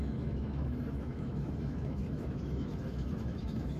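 DR1A diesel multiple unit heard from inside the passenger car as it rolls slowly: a steady low rumble of the diesel engine and running gear.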